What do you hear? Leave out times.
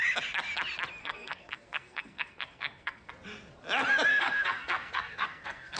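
A man laughing hard and at length. His laughter goes in rapid, even ha-ha-ha bursts that slowly fade.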